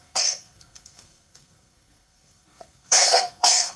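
A young child coughing close into a toy microphone: one short cough just after the start, then two loud coughs about half a second apart near the end.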